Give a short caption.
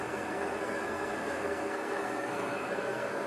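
Running noise of a New Taipei Circular Line metro train heard from inside the car: a steady rumble carrying several steady whining tones.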